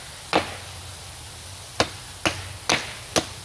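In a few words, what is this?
wood chopping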